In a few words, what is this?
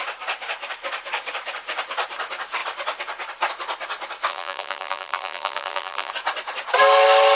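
steam locomotive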